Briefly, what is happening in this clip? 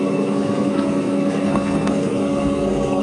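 Espresso machine pump humming steadily while a shot extracts through a bottomless portafilter.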